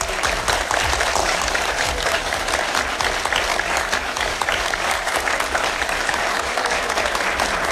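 Audience applause: many hands clapping, breaking out suddenly a moment in after a brief hush and carrying on steadily.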